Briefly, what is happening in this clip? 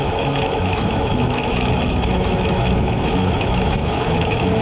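Mountain bike being ridden: steady rolling noise with a few sharp rattling clicks.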